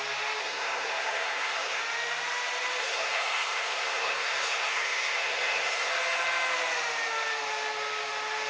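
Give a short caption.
Angle grinder with a buffing pad running steadily, a continuous motor whine as it buffs stainless steel.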